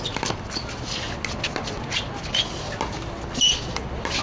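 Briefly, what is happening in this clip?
Pickleball rally at the net.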